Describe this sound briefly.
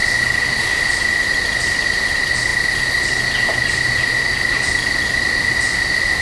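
Crickets trilling steadily on one high, even pitch.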